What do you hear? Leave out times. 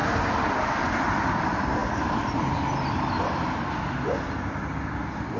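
A car passing on the road.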